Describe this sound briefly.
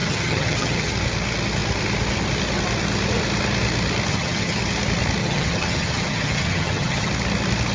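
Avro Lancaster's Rolls-Royce Merlin V12 piston engines running steadily just after start-up: a loud, even, low drone.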